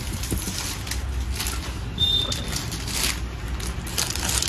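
Soft rustling and light handling clicks over a steady low background rumble, with a brief faint high tone about two seconds in.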